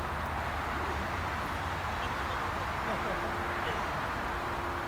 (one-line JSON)
{"title": "Calle Freud, Madrid, España - The parking sound", "date": "2018-11-29 19:15:00", "description": "This audio shows the different sounds that we can hear in the parking lot of the university campus located next to the train station.\nYou can hear:\n- Cars going in and out.\n- Doors of cars, opening and closening.\n- People talking far away.\n- Traffic noise far away.\n- Steps of people walking.\nGear:\n- Zoom h4n\n- Cristina Ortiz Casillas\n- Daniel Daguerre León\n- Carlos Segura García", "latitude": "40.54", "longitude": "-3.70", "altitude": "728", "timezone": "Europe/Madrid"}